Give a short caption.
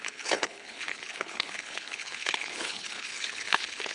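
Rocky Mountain Instinct mountain bike rolling along a dirt trail: tyre crackle and gravel crunch with scattered sharp clicks and rattles. The noise builds gradually as the bike picks up speed.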